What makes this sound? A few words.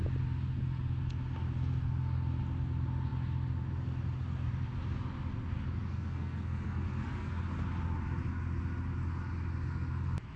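motor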